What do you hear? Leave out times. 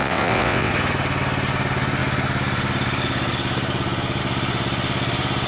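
Woodland Mills portable band sawmill running at full speed, its gas engine driving the band blade while the sawhead is pushed through a log.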